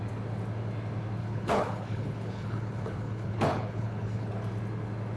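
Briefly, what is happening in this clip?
Raw chicken halves handled in a plastic bucket.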